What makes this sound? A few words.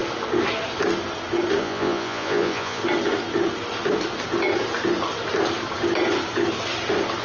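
stirring pot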